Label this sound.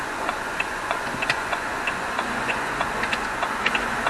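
turn indicator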